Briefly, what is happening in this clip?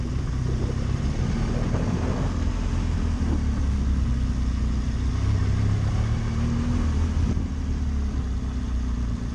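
A BMW GS adventure motorcycle's engine runs steadily at low road speed. Its low note drifts a little in pitch over a steady hiss of wind and road noise.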